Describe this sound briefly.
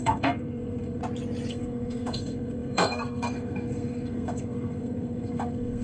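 Chapati dough being kneaded by hand in a stainless steel plate: scattered light clicks and a few sharp metallic clinks and knocks as the plate shifts on the counter.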